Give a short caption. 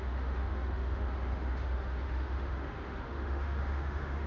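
Mobile crane's diesel engine running under load as it lifts a tower-crane jib section.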